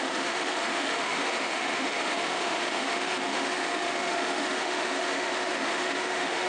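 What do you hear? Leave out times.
A 6-horsepower, 16-gallon shop-vac starts suddenly and runs steadily with an even hum, pulling air through its hose and a cyclone separator. The hose nozzle sucks up fine sawdust and sanding dust from a wooden tabletop.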